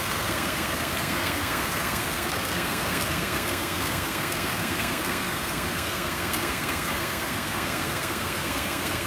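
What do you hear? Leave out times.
Steady heavy rain falling on a lawn, paved path and wet porch deck: an even, unbroken hiss of rain with no let-up.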